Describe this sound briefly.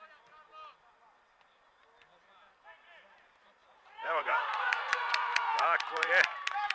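Players and onlookers suddenly shouting and cheering.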